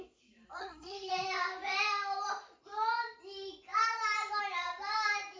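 A young child singing, starting about half a second in with long held notes in three phrases.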